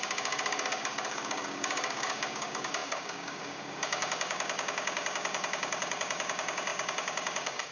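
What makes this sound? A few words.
car engine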